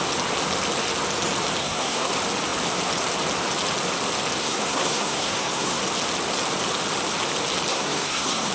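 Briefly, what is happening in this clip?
Rain falling steadily on a car's roof and windshield, heard from inside the cabin.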